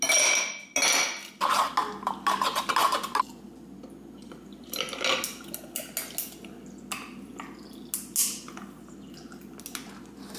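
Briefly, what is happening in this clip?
Ice cubes dropped one after another into a tall glass tumbler.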